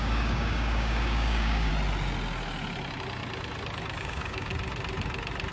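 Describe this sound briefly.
John Deere 750 compact tractor's three-cylinder diesel idling.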